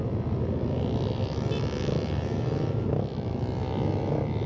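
Motorcycle engines running loudly and steadily, close up: the rider's Yamaha Jupiter MX 135 single-cylinder four-stroke along with the scooters lined up beside it.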